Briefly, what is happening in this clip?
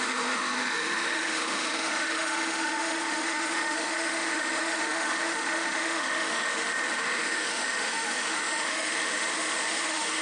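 An electric motor running steadily, a constant hum with several fixed tones over a hiss.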